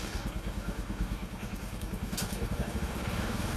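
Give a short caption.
Bajaj CT 110X's single-cylinder four-stroke engine idling with a steady pulsing beat.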